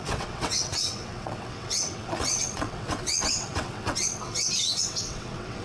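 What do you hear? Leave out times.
Chef's knife chopping fresh parsley on a wooden cutting board: quick, irregular knocks of the blade on the wood. A bird chirps over the chopping.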